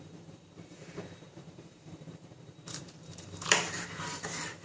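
Metal spoon stirring oats and milk in a bowl, faint scraping and clinking against the bowl, mostly in the last two seconds with a sharper clink about three and a half seconds in.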